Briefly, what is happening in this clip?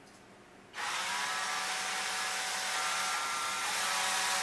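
Electric motors of a homemade six-axis motion-control camera rig running as they drive the camera along its axes: a steady hiss with several whining tones that start, stop and shift in pitch.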